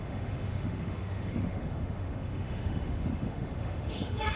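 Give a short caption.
Busy city street traffic.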